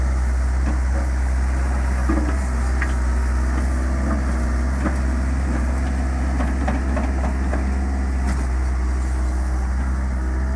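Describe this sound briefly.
Hyundai Robex 55-7A mini excavator's diesel engine running steadily while the machine digs and swings its bucket, with a few short metallic knocks from the working machine.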